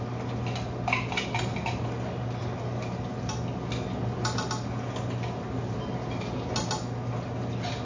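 A spoon scraping and tapping inside a metal can and against a frying pan as condensed cream of mushroom soup is scooped out: scattered light clinks in small clusters, over a steady low hum.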